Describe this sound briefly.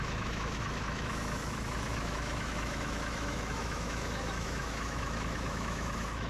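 Diesel engine of a Shaktiman (license-built MAN 415) military truck idling steadily.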